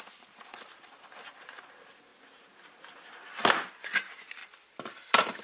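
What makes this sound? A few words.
shrink wrap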